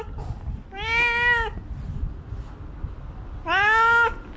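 Black stray cat meowing insistently up at a person, begging for food: three meows, the first trailing off at the start, the next about half a second in, and the loudest near the end.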